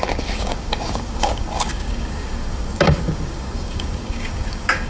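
Hands handling a slime container to get the slime out: scattered light clicks and rustles, a sharp knock about three seconds in, and another click near the end.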